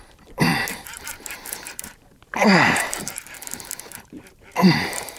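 A man grunting and exhaling hard with effort three times, about two seconds apart, each sound falling in pitch, the middle one loudest. It is the strain of pulling against a big fish on a heavy rod. Faint ticks come between the grunts.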